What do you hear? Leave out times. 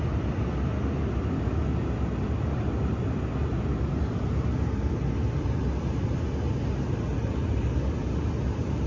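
Steady cabin noise of an Embraer 195-E2 airliner in descent: airflow and the hum of its Pratt & Whitney PW1900G geared turbofans heard from a window seat, deep and even, with no change in level.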